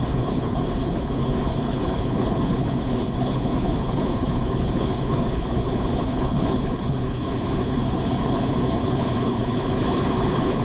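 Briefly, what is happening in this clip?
Grob Twin Astir glider's takeoff roll on a grass strip under aerotow, heard from inside the cockpit.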